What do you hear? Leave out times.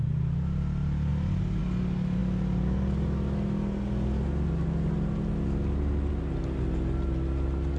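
Can-Am Maverick X3 turbo side-by-side's turbocharged three-cylinder engine running as it drives through a muddy creek.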